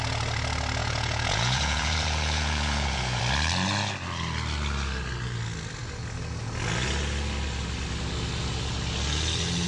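Straight-piped 5.9 L Cummins turbo diesel in a 2006 Dodge Ram revving up and down several times as the truck spins its tyres in loose sand and pulls away. The revs climb again near the end.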